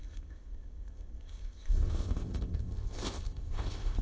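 Low steady rumble inside a car cabin that jumps suddenly louder about two seconds in. Over it, paper rustles and crinkles as a chicken sandwich wrapper is handled.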